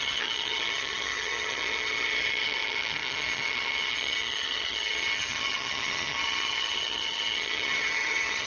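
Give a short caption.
Hericaine H10 cordless stick vacuum switched on.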